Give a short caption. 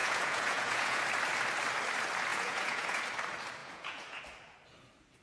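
Concert audience applauding steadily.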